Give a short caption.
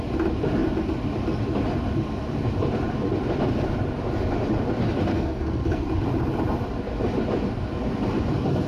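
Running noise of a Teito Rapid Transit Authority (Tokyo Metro) 8000 series train heard from inside the car: a steady, loud rumble of wheels on rails with a clickety-clack over the track.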